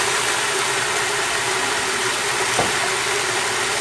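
Meat and cassava chunks with spices sizzling in an open aluminium pressure cooker pot on the stove, a steady hiss.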